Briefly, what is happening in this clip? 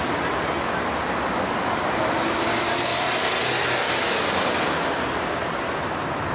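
Steady urban street noise of distant road traffic.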